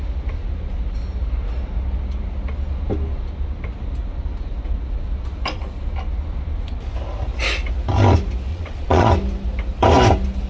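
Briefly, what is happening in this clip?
Steady low workshop hum with faint ticks.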